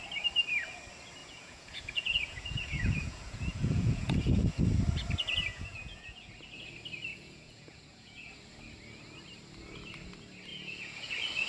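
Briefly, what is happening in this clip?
Evening outdoor wildlife: many short, high chirps come in quick, uneven runs over a steady high insect drone.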